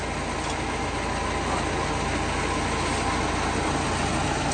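Steady engine hum of a sewer vacuum truck running.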